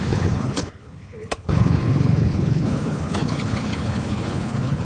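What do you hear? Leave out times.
Scooter engine and road sounds across quick cuts: engine running.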